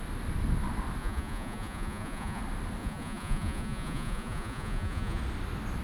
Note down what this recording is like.
in the Park, Thunder, Traffic sound, ducks